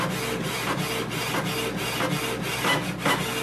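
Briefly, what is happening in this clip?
Canon Pixma TS3429 inkjet printer printing a page. It opens with a louder whir.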